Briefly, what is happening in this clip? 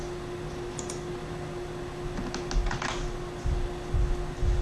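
Sparse clicking at a computer while drawing in CAD software: a single click.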